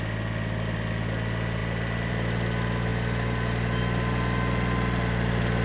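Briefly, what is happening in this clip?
Kubota B7100 compact tractor's three-cylinder diesel engine running as it pulls a drag box along a dirt driveway, growing steadily louder as it comes closer.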